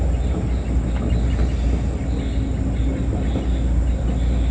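Evening outdoor ambience: faint insects chirping, high-pitched and scattered, over a steady low rumble.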